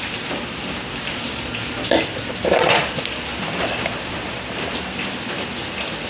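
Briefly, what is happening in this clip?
Vibratory tumbler running.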